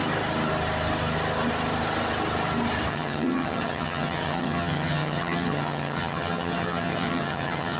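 A steady low mechanical hum, like an idling engine, holding an even drone, with a few faint soft sounds over it.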